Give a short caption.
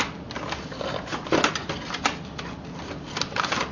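Small cardboard boxes and a plastic HO-scale model freight car being handled as the car is taken out of its box: irregular clicks, taps and rustling of cardboard.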